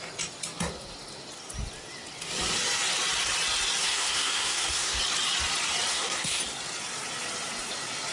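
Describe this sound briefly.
Ring-pull tin being levered open with a metal spoon: a few sharp clicks and scrapes of metal.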